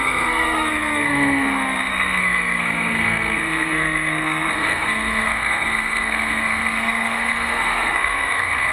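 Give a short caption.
Triumph Daytona 675 inline three-cylinder sports bike at racing pace, heard close to its exhaust silencer, the revs rising and falling again and again as it accelerates and brakes, over a steady rush of wind.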